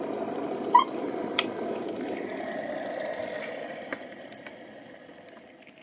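Electric kettle of hot water: a steady rush of boiling water with a click about a second in, then the hot water is poured into a ceramic mug over a crumbled stock cube. The sound dies away over the last couple of seconds.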